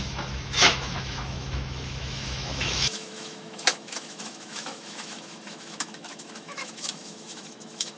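Lead aprons and their hangers being handled on a rack: a few sharp clicks over a steady low hum. About a third of the way in the sound drops abruptly to a quieter room with a faint steady hum and occasional soft clicks as the apron is put on and fastened.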